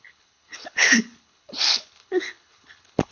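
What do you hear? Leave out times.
A child's voice fake-crying.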